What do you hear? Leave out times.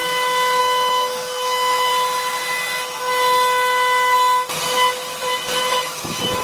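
CNC router spindle running with a steady high-pitched whine while its bit carves a relief pattern into a wooden panel, over the hiss of the cut.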